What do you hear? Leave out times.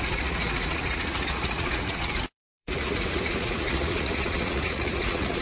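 Engine of farm machinery running steadily at the groundnut harvest.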